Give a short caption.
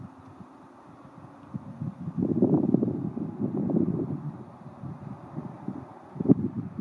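Ferrari 430 Scuderia Spider 16M's 4.3-litre V8 approaching with rising revs and growing louder.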